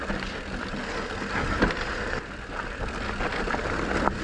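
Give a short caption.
YT Decoy MX electric mountain bike ridden over loose, rocky dirt singletrack: tyres crunching on gravel, with many short rattles and knocks as it rolls over bumps.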